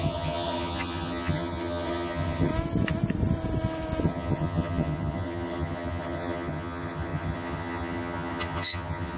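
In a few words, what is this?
drone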